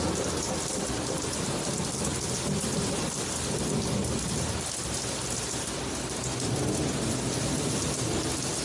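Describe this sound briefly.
Heavy rain pouring onto a flat rooftop, with thunder rumbling through it several times.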